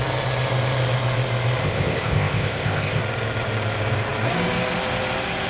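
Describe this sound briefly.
Electric drill boring a pilot hole through a wooden guide block into wood.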